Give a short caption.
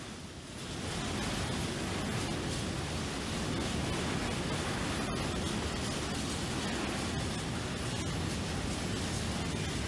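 Container freight train hauled by an FS E.652 electric locomotive passing, with a steady rumble and clatter of wagon wheels on the rails.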